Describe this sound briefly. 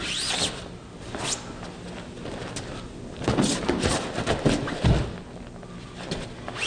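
Feet thudding and shoes squeaking on a foam grappling mat as two men run through a jab into a takedown. A sharp thud comes early, and a cluster of thuds comes later, the heaviest as a body lands on the mat.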